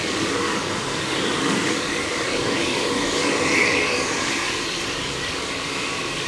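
Hand-held hair dryer running steadily, blowing air onto a freshly bathed cat's fur to dry it.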